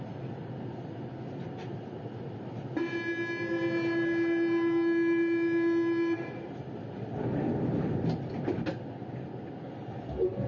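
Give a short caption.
Siemens VAL 208 NG metro train standing in a tunnel, its onboard equipment giving a steady running noise that swells a couple of times.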